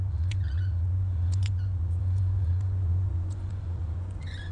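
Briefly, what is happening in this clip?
A steady low hum.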